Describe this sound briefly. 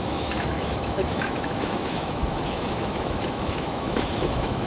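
Aerosol spray paint can hissing in many short bursts as it is sprayed onto a steel freight car, over a steady low hum.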